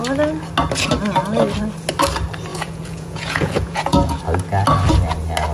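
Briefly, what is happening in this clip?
A plastic pestle and spoon working shredded green papaya salad in a stainless steel bowl: irregular clicks, knocks and scrapes against the metal as the salad is bruised and tossed in the bowl in place of a mortar.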